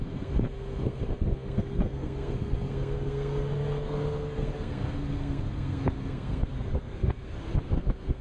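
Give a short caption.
Wind buffeting the helmet-mounted camera's microphone on a moving Suzuki GSX-R 1000.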